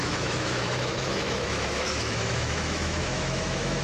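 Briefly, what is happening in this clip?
Diesel truck and bus engines running in road traffic, a steady low hum under tyre and road noise.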